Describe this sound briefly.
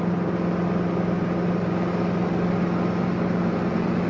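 Helicopter in flight heard from inside the cabin.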